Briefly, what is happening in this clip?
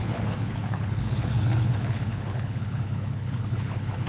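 Off-road vehicle engines at low revs, a steady low drone, during crawling-speed maneuvering on a loose gravel mountain track.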